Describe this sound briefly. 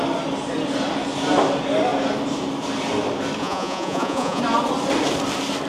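Diner room ambience: faint background chatter over a steady low hum, with a few light knocks and clinks.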